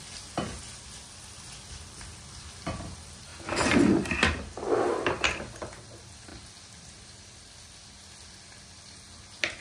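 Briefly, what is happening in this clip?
Sliced green olives sizzling and frying in a pan of oil and tomato paste, stirred and scraped with a wooden spoon.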